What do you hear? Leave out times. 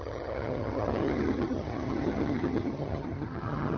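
A diesel multiple-unit passenger train approaches and runs past a level crossing in a swelling rush of wheel and engine noise.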